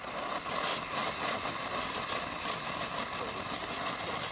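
Liquid-fuel backpacking stove burning petrol, its burner coming on suddenly with a steady rushing hiss as the fuel valve is opened. It flares up with yellow flame because the generator was not yet fully preheated.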